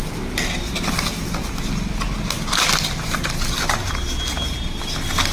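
A small cardboard box being handled and opened by hand: scattered light scrapes and taps of card, a sharper one about two and a half seconds in and a few more near the end, over a steady low background hum.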